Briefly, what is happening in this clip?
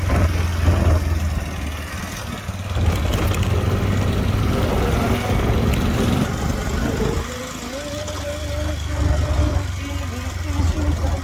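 Riding on a motorcycle: a heavy wind rumble on the microphone that comes and goes, over a small engine running, with voices talking now and then.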